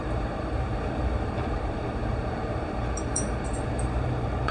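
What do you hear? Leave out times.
Shakshuka's tomato-and-pepper gravy simmering in a frying pan with a steady low sizzle. A handful of short sharp taps stand out.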